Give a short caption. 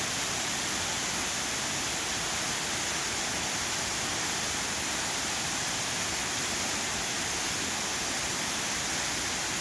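Waterfall cascading down a rock face into a plunge pool: a steady, unbroken rush of falling water.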